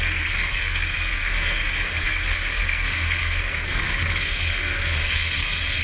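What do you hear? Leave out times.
Snowmobile running steadily at trail speed, its engine and track making a loud, even drone with a heavy low rumble.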